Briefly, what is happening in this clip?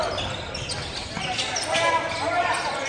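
Basketball game sounds in a gymnasium: a ball bouncing on the hardwood court amid players' and spectators' voices echoing in the hall.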